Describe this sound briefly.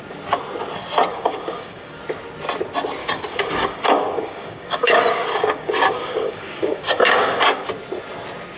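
Wrench turning the centre bolt of a crankshaft seal installer in repeated strokes.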